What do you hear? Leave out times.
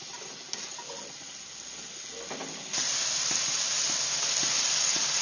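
Mushrooms and vegetables sizzling in a hot oiled wok as a metal spatula stirs and tosses them.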